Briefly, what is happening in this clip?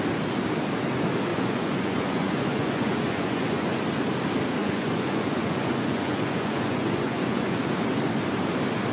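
Waterfall: a steady, even rush of falling water, deepest in its low-middle range, with no change in level.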